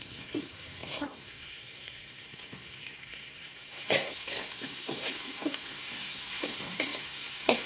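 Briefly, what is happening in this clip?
Chopped winged beans sizzling in hot oil in a metal wok, stirred with a metal utensil that scrapes and knocks against the pan.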